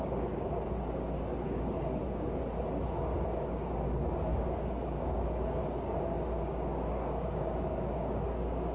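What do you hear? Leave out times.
Steady running noise inside a moving Miami Metrorail Hitachi railcar on the elevated track.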